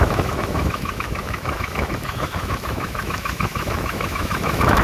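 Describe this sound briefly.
Gusty wind buffeting the microphone and rain falling, with the steady beat of a narrowboat's engine running under way beneath.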